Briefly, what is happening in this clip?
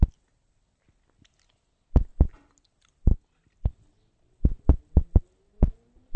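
Chewing and biting sounds on a TV comedy soundtrack, picked up off the television's speaker.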